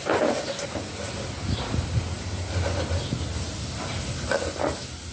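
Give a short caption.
A few sharp, widely spaced knocks and clatters of a large knife and a metal pipe on a wooden cutting board as a partly frozen tucunaré is cut up, over a steady background hiss.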